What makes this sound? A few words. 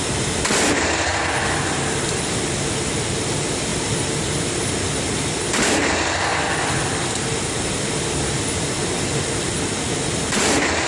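revolver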